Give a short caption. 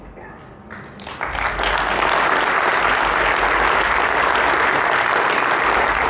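Audience applause.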